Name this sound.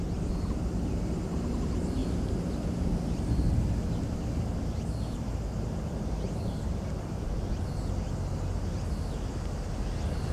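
outdoor ambience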